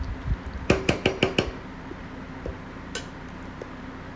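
Metal spatula clinking against a metal pressure-cooker pot while stirring thick chicken curry: a quick run of about five knocks about a second in, and one more a couple of seconds later.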